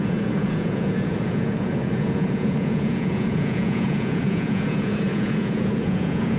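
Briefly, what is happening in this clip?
Russian long-distance passenger coaches rolling past at the platform as the express train pulls into the station: a steady, unbroken noise of steel wheels running on the rails.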